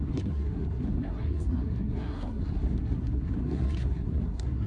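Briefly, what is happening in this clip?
Loud, steady low rumble of a car driving at road speed, heard from inside the cabin: tyre and engine noise, with occasional faint clicks.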